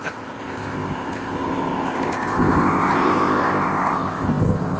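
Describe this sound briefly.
A road vehicle passing on the adjacent road.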